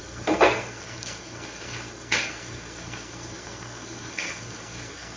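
Squid simmering in its own released liquid in an uncovered pan, a faint sizzling bubble with a few brief louder pops, over a steady low hum.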